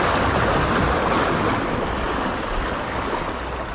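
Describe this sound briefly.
Sea waves washing against a jetty.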